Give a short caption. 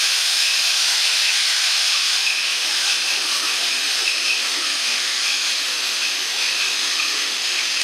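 LNER Class A4 Pacific steam locomotive 4464 Bittern hissing steam steadily as it moves slowly past.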